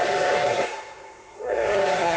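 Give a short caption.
Reading 4-8-4 No. 2102's six-chime steam whistle blown in two long blasts, each sliding up into a chord of several notes.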